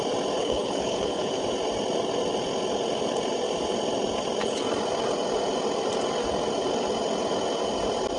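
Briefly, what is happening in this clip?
Butane gas torch burning with a steady hissing roar, starting abruptly as it lights.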